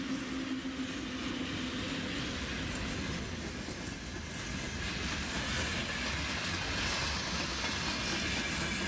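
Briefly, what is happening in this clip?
Freight train passing close by, hauled by a VL10U twin-section electric locomotive.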